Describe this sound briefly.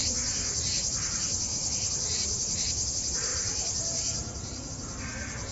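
A steady, high-pitched chorus of insects with a fine pulsing texture.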